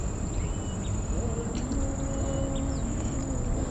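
Open-air ambience: a few short, flat, high chirps a second or two apart, typical of a small bird calling, over a steady low rumble and a thin constant high whine.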